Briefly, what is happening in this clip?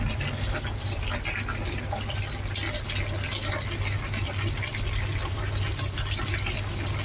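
Curry faintly bubbling in a wok, with scattered taps and scrapes of a wooden spatula stirring it, over a low steady hum.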